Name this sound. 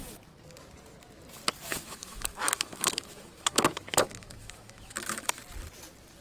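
plastic packaging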